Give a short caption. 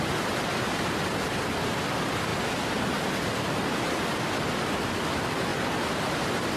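Steady, unchanging rush of waterfall noise, an even roar with no breaks.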